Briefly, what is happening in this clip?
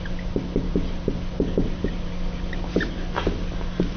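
Dry-erase marker writing on a whiteboard: a long run of short squeaks and taps as the tip strokes out words, over a steady low hum.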